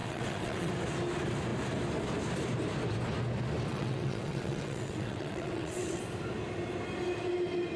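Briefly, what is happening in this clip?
Freight cars of a CSX intermodal train, stack cars and trailers on spine flatcars, rolling past close by on steel wheels: a loud, steady rail rumble with a constant hum running through it.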